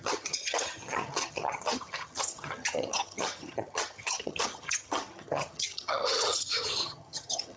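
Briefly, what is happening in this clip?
Close-miked eating: chewing and biting of braised pork and kimchi with rice, a steady run of small wet mouth clicks with a few louder bursts along the way.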